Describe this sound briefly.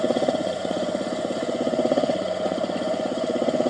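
Electric motor spinning a polishing wheel as steel scale parts are pressed against it. A steady motor hum runs throughout.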